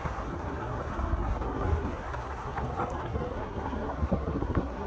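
Car driving on a gravel road, heard from inside: a steady low rumble with a dense crackle of tyres on loose gravel.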